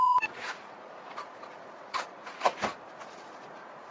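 A steady test-card beep that cuts off suddenly just under half a second in. Then a quiet small room with a few short soft rustles and ticks from handling clothes.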